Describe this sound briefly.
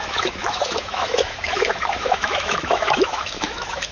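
Shallow stream trickling over stones, with irregular small splashes as a domestic goose wades through the water.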